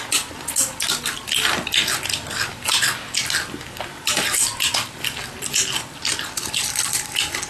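Close-up eating sounds: chewing and biting with wet mouth smacks and small crunches, many short irregular clicks.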